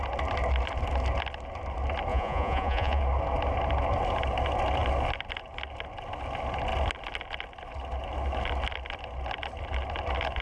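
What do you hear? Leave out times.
Riding a bicycle along a paved path, recorded by a GoPro Hero3+ in its case: steady wind rumble on the microphone with tyre and frame noise and scattered rattles and clicks.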